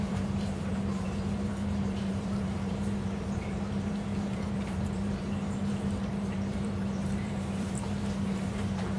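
A steady low hum throughout, with faint chewing and mouth sounds of someone eating a folded slice of lavash-bread pizza.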